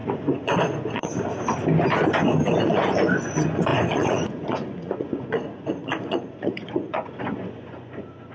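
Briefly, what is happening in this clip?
Komatsu hydraulic excavator working a pile of large riprap stones: rocks clattering and knocking against each other and the bucket in irregular bursts, over the steady hum of the machine's engine.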